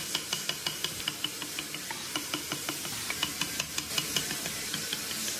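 Hand carving gouge cutting into a wooden block: a scraping hiss with a rapid, uneven series of small sharp clicks as the blade bites and chips break off.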